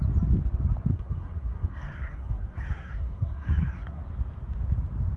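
A bird calling three times, each call about half a second long and the calls about a second apart, over a steady low rumble.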